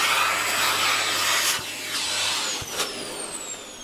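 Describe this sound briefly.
Vacuum cleaner running.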